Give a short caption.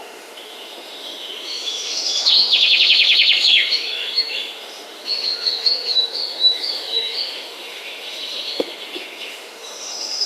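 Songbirds chirping.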